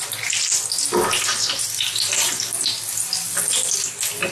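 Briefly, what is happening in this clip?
Besan-coated mutton chops deep-frying in hot oil in a wok, a steady crackling sizzle.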